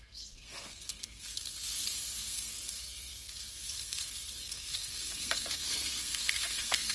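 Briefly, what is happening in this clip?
Dry poppy stalks and seed pods rustling and crackling as a bundle is gathered by hand, with scattered small snaps.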